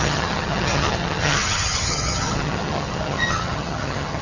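Departing steam train, its last coach rolling past with a steady rumble of wheels on rail that slowly fades away. A loud hiss lasting about a second comes about one and a half seconds in.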